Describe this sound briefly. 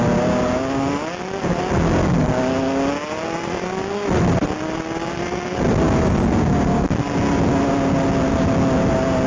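Honda CR85 two-stroke single-cylinder dirt bike engine heard from the rider's head-mounted camera.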